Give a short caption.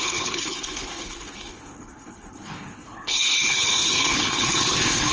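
Ladybird sewing machine running in two bursts of stitching, sewing stretched elastic onto a trouser waistband.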